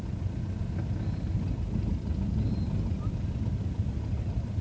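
Low, steady engine rumble heard from inside a bus in traffic.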